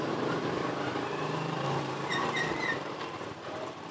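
Small motorcycle engines running as the bikes ride up and stop in front of the stall. A few short high chirps come about halfway through.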